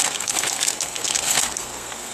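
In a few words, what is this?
plastic bag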